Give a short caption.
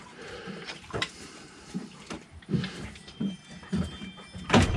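A dog panting in short, quick breaths, with a few sharp knocks from footsteps on a wooden deck.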